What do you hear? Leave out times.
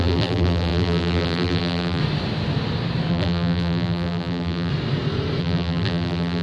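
A steady rumbling hum with a hiss over it, and a few faint light clicks.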